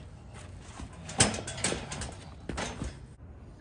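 Several sharp knocks and clanks from a four-wheel steel garden cart with two people standing on its deck, the loudest about one and a half seconds in.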